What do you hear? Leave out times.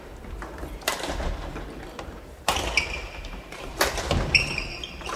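Badminton rally.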